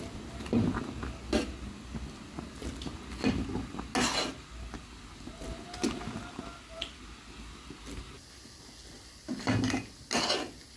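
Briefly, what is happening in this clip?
Metal skimmer knocking and scraping against a metal pot as boiled dough dumplings are scooped out of the water and dropped into a plastic colander.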